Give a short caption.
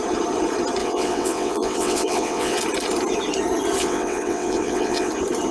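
Milk and cheese sauce simmering in a pan on a low gas flame: a steady hiss with faint scrapes and taps of the wooden spoon stirring it.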